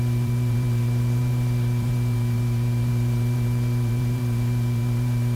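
Steady low electrical hum with a faint hiss underneath, unchanging throughout.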